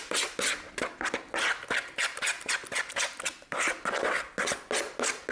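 A utensil stirring a thick mayonnaise, lime and honey dressing in a bowl, scraping and knocking the bowl's sides in quick, regular strokes of about three a second.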